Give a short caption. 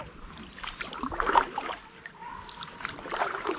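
Kayak paddle strokes.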